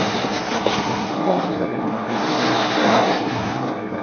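Chalk scratching on a blackboard as a circle is drawn, heard over a steady, fairly loud hiss.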